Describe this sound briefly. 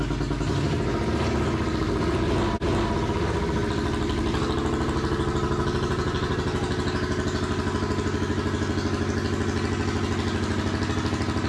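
2002 Yamaha Royal Star Venture's V4 engine running at a steady idle on choke just after a cold start.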